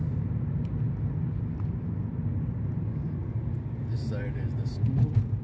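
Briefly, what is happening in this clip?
Steady low rumble of a car driving along a highway, heard from inside the cabin. A few brief short noises stand out.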